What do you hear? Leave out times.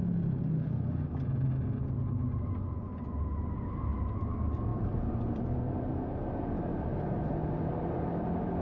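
Mazda 3 MPS's turbocharged 2.3-litre four-cylinder engine heard from inside the cabin, driven hard on track. Its pitch climbs under acceleration and drops back at each gear change or lift, again and again.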